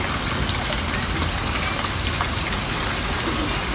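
Water falling into a koi pond, a steady splashing trickle made of many small drops.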